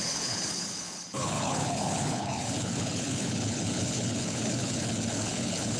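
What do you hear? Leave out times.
Modified pulling tractor engines running loud.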